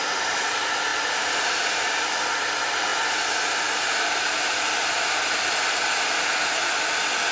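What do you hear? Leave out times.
Heavy-duty handheld hair dryer running steadily on high heat, a constant rush of air with a faint steady tone in it, blowing close down onto a canvas.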